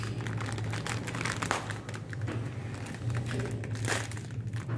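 Plastic ice cream stick wrapper crinkling as it is bitten and pulled open. The crackles come in irregular bursts, loudest about one and a half seconds in and again about four seconds in.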